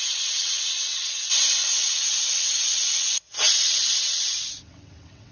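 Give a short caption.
Prestige pressure cooker whistling.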